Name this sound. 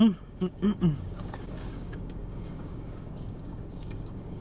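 woman's voice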